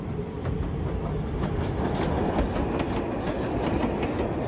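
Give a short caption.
R188 subway train on an elevated steel line approaching and running past close by, its wheels clattering over the rail joints.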